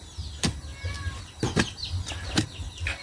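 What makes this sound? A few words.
digging bar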